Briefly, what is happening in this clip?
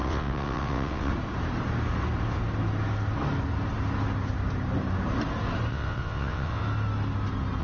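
Triumph TR7 race car's engine heard from on board under hard acceleration.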